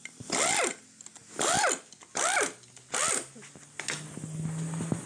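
Pneumatic wrench spinning out gearbox casing bolts in four short bursts, each with a hiss of air and a pitch that rises and falls as the motor speeds up and slows. A single click and a faint low hum follow near the end.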